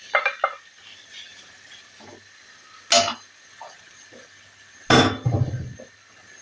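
Light clinks of a glass bowl against a non-stick wok as marinated pork belly pieces are tipped in. Then two loud kitchenware knocks a couple of seconds apart, the second with a short dull thud after it.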